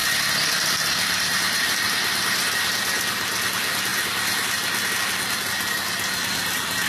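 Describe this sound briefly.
50cc two-stroke engine of a motorized bicycle kit running steadily at idle, a fast buzzing rattle.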